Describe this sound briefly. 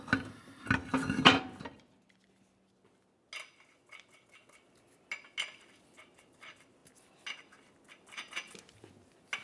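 A heavy steel wheel clanks onto the hub studs. Light metallic clicks follow as lug nuts are threaded on by hand.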